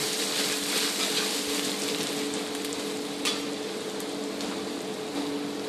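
Chopped garlic and ginger sizzling in hot oil in a wok, sautéing, with a spatula stirring at first; the sizzle eases off gradually. A single sharp knock about three seconds in, over a steady low hum.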